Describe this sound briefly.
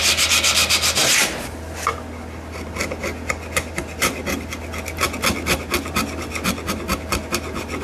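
Dowel plugs in a wooden rocking-chair rail being trimmed flush.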